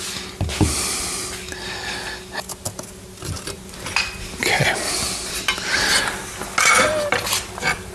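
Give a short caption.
Scattered light clicks and knocks of hardware being handled.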